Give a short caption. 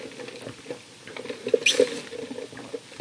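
Sipping a drink through a straw from a paper cup.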